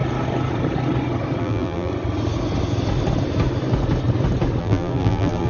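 Vintage motorcycle engine running steadily.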